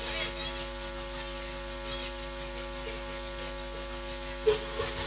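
Steady electrical mains hum and buzz, with faint crowd voices underneath and a short knock near the end.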